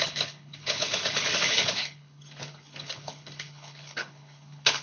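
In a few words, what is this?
sewing machine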